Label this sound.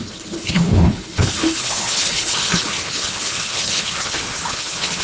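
water faucet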